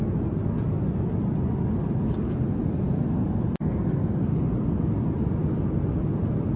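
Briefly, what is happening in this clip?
Steady cabin noise of an Airbus A350-900 in flight: an even low rumble of engines and airflow through the fuselage.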